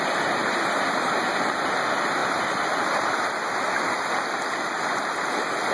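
Small ocean waves breaking and washing in the shallows, a steady rushing surf noise with no single wave or splash standing out.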